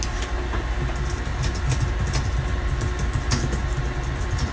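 Scattered clicks of computer keys over a low steady hum.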